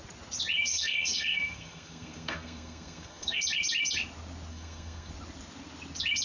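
A songbird singing three short phrases of four or five quick repeated notes, a few seconds apart, over a low steady hum.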